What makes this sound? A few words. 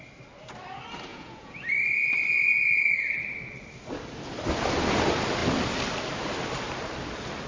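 whistle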